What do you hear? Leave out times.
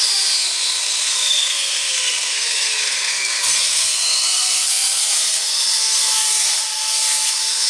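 Corded circular saw running while it is slid back and forth in a dado jig, milling wood out of a board for a half-lap joint. The motor's whine sags slowly under the cutting load.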